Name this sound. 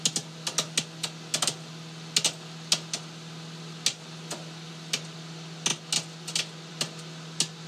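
paintbrush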